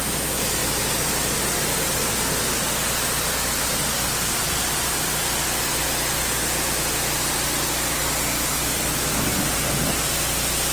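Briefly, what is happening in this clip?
Pressure washer spraying a truck camper shell.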